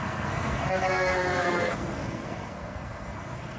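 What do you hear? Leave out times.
Heavy semi trucks pass one after another, their diesel engines and tyres swelling and fading. Truck horns are sounded in short blasts.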